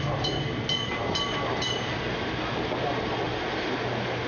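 Kumamoto Electric Railway 5000 series train running along the line, a steady rumble with a low hum. A level-crossing warning bell rings a few times, about two strikes a second, in the first two seconds as the train passes the crossing.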